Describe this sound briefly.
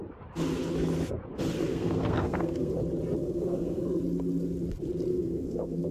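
Wind on the microphone of a camera riding on a moving e-bike: a steady low rumble with a droning hum that shifts slightly in pitch, broken by a few brief dropouts.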